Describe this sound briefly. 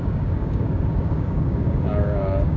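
Steady road and engine noise inside a car's cabin while driving at highway speed.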